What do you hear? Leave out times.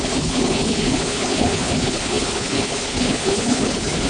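Heavy monsoon rain falling steadily.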